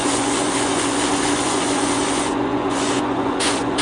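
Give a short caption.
Iwata Neo airbrush spraying paint in a steady hiss.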